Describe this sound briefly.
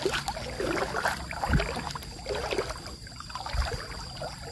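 Water lapping and sloshing close to the microphone, with a few short low bumps at irregular times.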